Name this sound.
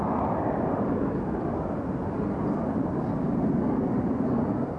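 jet aircraft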